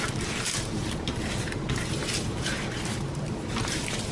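Hands smoothing the clear plastic cover film back down over a diamond painting canvas: soft rustling and rubbing of film and canvas, with a couple of light taps.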